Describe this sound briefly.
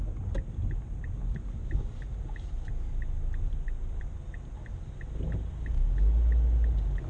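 A car driving slowly on a city street, heard from inside the cabin: a steady low rumble of engine and tyre noise.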